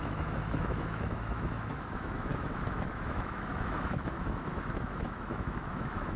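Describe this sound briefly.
Ford Aspire TDCi diesel engine's note through a partial free-flow exhaust with an extension tip, heard right at the tailpipe as the car drives. Tyre and wind noise run under it.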